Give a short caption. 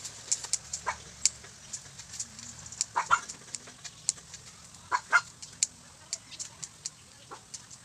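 Chickens clucking in short calls now and then, with many brief sharp ticks and chirps scattered throughout.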